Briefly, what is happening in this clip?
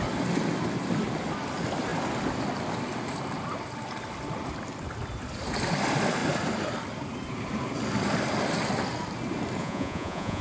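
Small waves washing up onto a sandy beach and around rocks at the water's edge.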